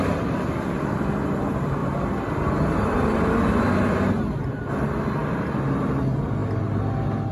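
Large Caterpillar forklift's engine running as the forklift drives and turns, with a brief dip in the sound about halfway through.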